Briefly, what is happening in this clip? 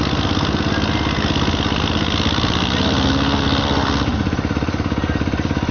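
Off-road vehicle engine running steadily.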